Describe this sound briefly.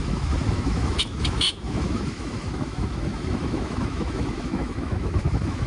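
Motorcycle on the move, its engine and the wind over the microphone making a steady low rumble.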